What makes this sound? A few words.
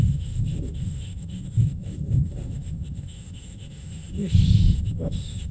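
wind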